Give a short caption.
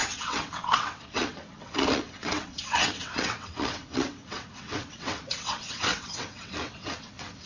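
Blue-dyed ice being bitten and chewed close to the microphone: dense, repeated sharp crunches and cracks in clusters, with short squeaky glides as the ice grinds between the teeth.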